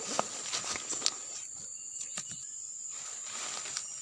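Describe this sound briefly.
Forest insects keeping up a steady high-pitched drone, with scattered rustles and clicks of the camera being handled and of footsteps in leaf litter.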